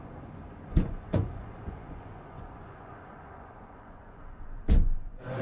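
Car door being worked: two short knocks about half a second in, then the door slammed shut about four and a half seconds in, the loudest sound.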